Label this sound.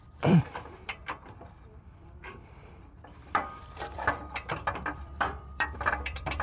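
ratchet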